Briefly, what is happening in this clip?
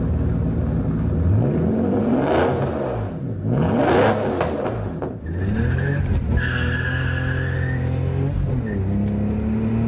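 BMW M70 V12 engine, first running through a straight-pipe exhaust with a low, steady note and a few quick revs. Later it is heard accelerating, its pitch climbing steadily.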